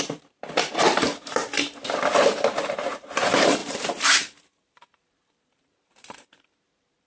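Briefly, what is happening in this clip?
Vityaz VMR-12 cordless oscillating multi-tool motor running. Its whine steps up in speed several times to a loud peak.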